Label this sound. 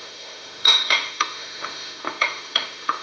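spoon and bowl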